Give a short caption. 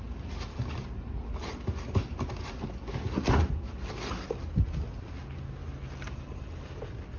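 Handling noise from a canvas high-top sneaker being turned and its tongue pulled back over a cardboard shoebox lined with tissue paper: scattered soft rustles and taps.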